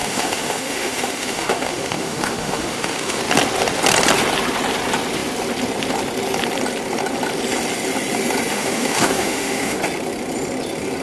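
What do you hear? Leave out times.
A bicycle being ridden.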